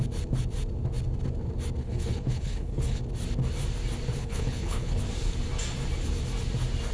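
Colored pencil scratching on paper in short, quick strokes, over a steady low hum.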